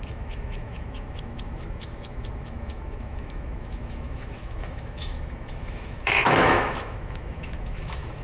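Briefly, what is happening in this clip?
Metal hand tools being handled on a workbench: scattered light clicks and ticks.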